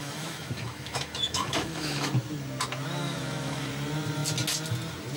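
A motor running steadily, its low hum wavering slightly in pitch, with several sharp clicks and knocks over it.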